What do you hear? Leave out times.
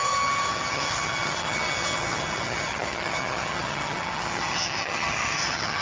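70 mm electric ducted fan of a radio-controlled F-18 model jet whining in flight.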